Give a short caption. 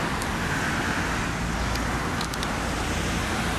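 Steady city road traffic.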